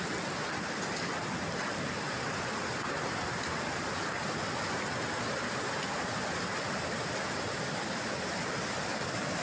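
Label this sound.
floodwater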